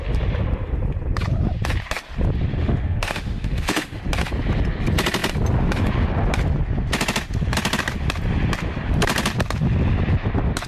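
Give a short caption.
Dense machine-gun and rifle fire from several weapons, bursts and single shots overlapping almost without a break.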